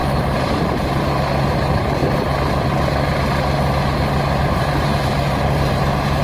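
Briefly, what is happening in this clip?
Agusta A109 helicopter running on the ground with its rotor turning: a steady turbine whine over constant rotor noise, at ground-run speed before lift-off.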